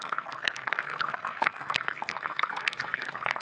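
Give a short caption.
Thin water jets from a homemade plastic-bottle fountain falling into a shallow basin of water and stones.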